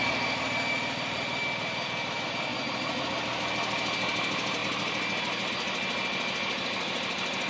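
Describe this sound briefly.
1998 Cummins ISB 5.9-litre 24-valve inline-six diesel running steadily on an engine test stand, with no revving, during a test run of the used engine.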